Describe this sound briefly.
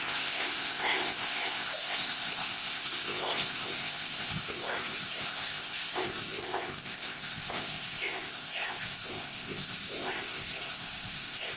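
Chopped onions sizzling in hot oil in a kadhai, frying until they brown.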